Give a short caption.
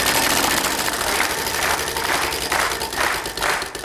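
Studio audience applauding a correct letter call on the game-show puzzle board.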